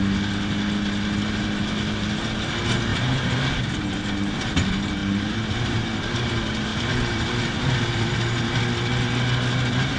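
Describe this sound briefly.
Safari race car's engine heard from inside the cockpit, driven hard: its pitch climbs and drops back again and again as the driver works through the gears, over a steady rush of road and wind noise.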